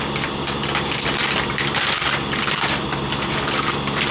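Paper takeout bag rustling and crinkling as it is opened and a hand reaches inside, in irregular crackles with the loudest about two seconds in.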